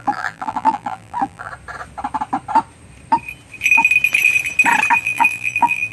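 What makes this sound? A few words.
waterhen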